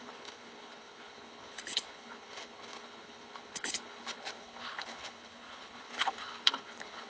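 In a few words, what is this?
spot welder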